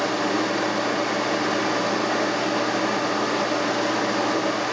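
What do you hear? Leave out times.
Steady machine whir with a constant hum, unchanging throughout: a motor-driven machine running continuously.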